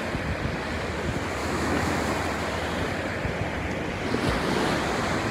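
Small waves lapping on a beach, with wind rumbling on the microphone.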